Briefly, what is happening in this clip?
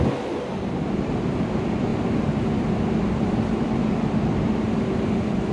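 A high-speed train rushing through an underground station.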